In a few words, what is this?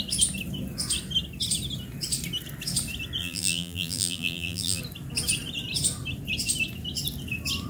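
chick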